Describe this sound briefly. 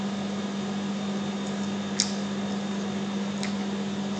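Mukbang eating sounds: a person chewing sticky honey-garlic fried chicken and picking at it with the fingers, heard as scattered sharp clicks and smacks over a steady hum.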